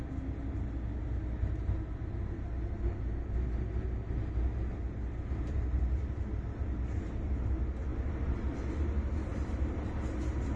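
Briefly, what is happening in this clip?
MTR M-Train electric multiple unit pulling out of a station and running into a tunnel.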